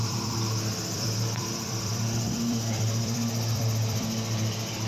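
A steady low hum with a high, even insect drone over it, and a single faint click about one and a half seconds in.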